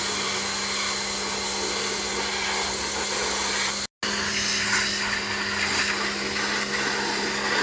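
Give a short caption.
Pressure washer running with a steady motor hum while its jet sprays water over a dirt bike's frame and wheels, broken by a few brief cuts.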